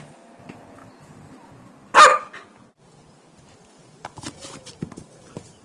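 A dog gives a single short, loud bark about two seconds in. Faint scattered taps follow near the end.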